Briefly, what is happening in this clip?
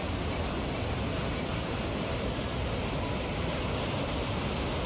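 Davis Falls (Patale Chhango) in heavy flow: a loud, steady rush of falling water from a large waterfall.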